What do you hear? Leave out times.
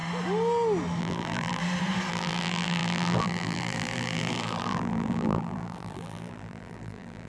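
BMW M3 driven hard on a track, engine rising and falling through the gears with tyres squealing as it slides.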